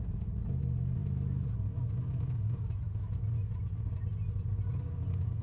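Polaris Pro XP side-by-side engine running at a steady low drone on a trail, with many small clicks and knocks over it.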